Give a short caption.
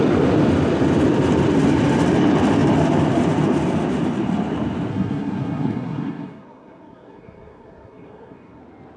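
Waldenburgerbahn narrow-gauge electric railcar running along the platform close by.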